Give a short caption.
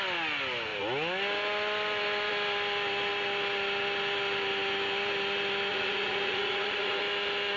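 Gas chainsaw running at high revs as it carves into a log.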